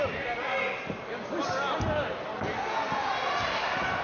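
Several voices shouting over one another at a cage fight while two fighters clinch against the cage, with a sharp thump about two and a half seconds in.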